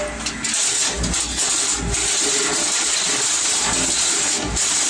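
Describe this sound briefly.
A 24 by 16 hammer mill, fitted with a screen, running with a steady loud clatter. Irregular sharp metallic bangs come through it as metal replacement knee, hip and shoulder joints of titanium, stainless steel and cast metal are beaten by the hammers.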